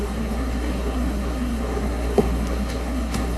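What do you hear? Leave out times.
A small spoon clicks now and then against a glass caper jar as capers go into a stainless steel skillet, over a steady background hum.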